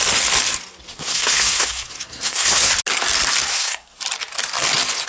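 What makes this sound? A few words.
aluminium foil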